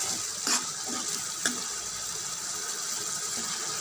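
Onion and tomato paste sizzling steadily in hot oil in a nonstick pan, with a spoon scraping through it twice in the first two seconds.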